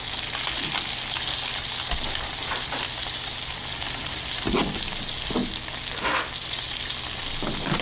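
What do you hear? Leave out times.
Fried chicken and melted cheese sizzling on a heated cooking stone: a steady hiss with many small crackles and pops.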